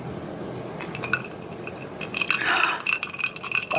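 Ice cubes clinking and rattling in a glass mug of cola as it is drunk from and lowered, the clinks thickest in the second half with a faint ringing from the glass.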